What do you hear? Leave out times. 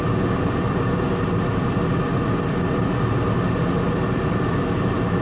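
Steady mechanical drone with several held whining tones that never changes in level, heard from inside a car.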